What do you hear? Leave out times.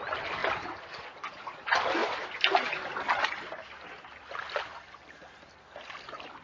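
Kayak paddle strokes.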